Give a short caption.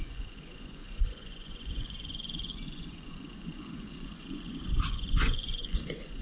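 Handling noise at a glass terrarium.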